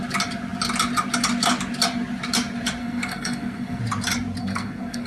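Irregular light clicking of plastic beads hitting the propeller of an EcoTech Marine VorTech MP40 aquarium pump, over a faint steady low hum.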